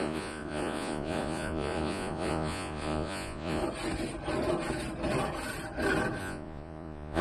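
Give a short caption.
Wire grill brush scrubbing a gas grill's grates in rapid back-and-forth strokes, metal bristles scraping on the metal bars.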